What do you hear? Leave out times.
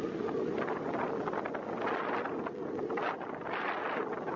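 Wind buffeting the microphone of a camera carried on a moving motorbike, over the running engine and road noise on a rough dirt track.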